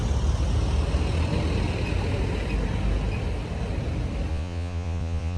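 Engine of a heavily loaded light truck running steadily as it drives past on the road, with motorcycle engines alongside.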